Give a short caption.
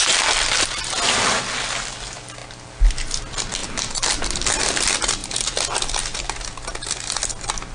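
A foil trading-card pack being torn open by gloved hands, its wrapper crinkling and tearing.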